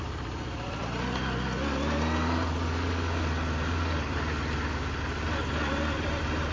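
Motorcycle engine running at low revs while the bike rolls slowly, with a slight rise in pitch about one and a half to two and a half seconds in.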